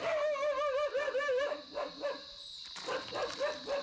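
Injured young macaque crying in distress: one long, loud, wavering call, then a run of shorter cries.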